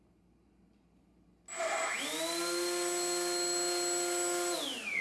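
Walkera E-Eyes plane's outrunner brushless motor and propeller spinning up under throttle about one and a half seconds in. It holds a steady whine, then winds down in a falling whine near the end.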